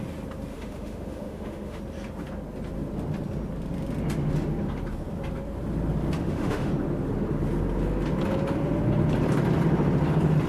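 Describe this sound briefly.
Inside a city route bus as it drives in traffic: the engine and drivetrain run with a low rumble, and a whine rises and falls in pitch as the bus speeds up and slows.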